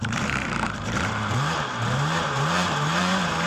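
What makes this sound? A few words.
snowmobile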